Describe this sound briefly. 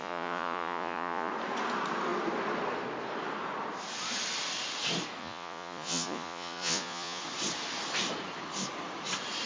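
Passenger carriages of a steam-hauled train running along the line, wheels clicking rapidly over the rail joints over a steady rumble.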